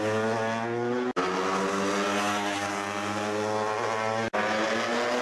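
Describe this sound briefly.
Classic racing motorcycle engines at high revs, rising and falling in pitch as the riders change gear and brake and accelerate through corners.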